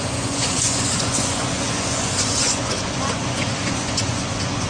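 Steady low drone of a heavy diesel engine running, with scattered faint clicks and ticks over it.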